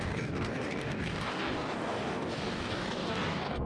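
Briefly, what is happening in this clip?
Wind buffeting the microphone of an action camera on a descending mountain bike, over the rattle of tyres and bike on a dirt and gravel trail.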